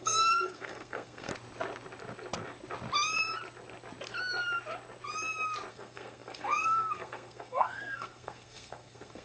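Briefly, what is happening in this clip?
Young kittens mewing.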